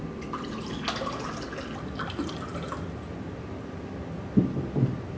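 Liquid poured from a decanter into a glass, splashing for a couple of seconds. It is followed by two short knocks as glassware is set down on the table.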